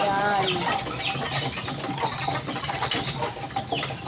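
A flock of pigeons pecking grain off a slatted bamboo floor: scattered light taps, with short bird calls in the background.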